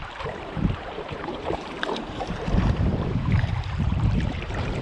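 Wind buffeting the microphone in uneven gusts over a steady rush of water, with a few faint clicks.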